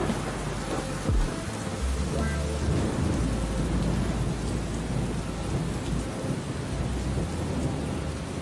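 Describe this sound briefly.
Steady rain with thunder.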